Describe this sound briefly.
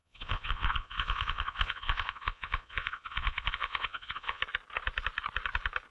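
L.C. Smith manual typewriter being typed on at speed.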